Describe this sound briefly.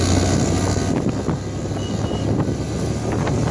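Motorcycle engine running on the road with wind buffeting the microphone. The engine note rises and falls a couple of times with the throttle.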